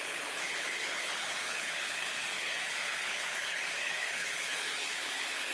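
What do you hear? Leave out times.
Vacuum cleaner running, a loud, steady, unbroken machine noise.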